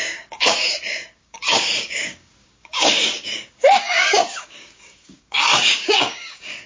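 An elderly woman sneezing over and over in a fit she cannot stop: about six loud, forceful sneezes, each a sharp burst, coming one after another with short gaps between.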